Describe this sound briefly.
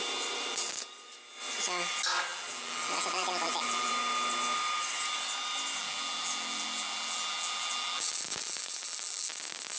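Stick welding with a mini welding machine: the electrode arc crackling and hissing as the rod burns.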